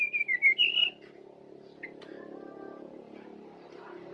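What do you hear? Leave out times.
Brown-chested jungle flycatcher singing.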